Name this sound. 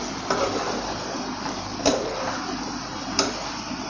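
spatula stirring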